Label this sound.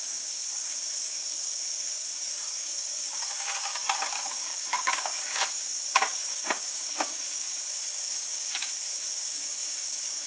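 frying wok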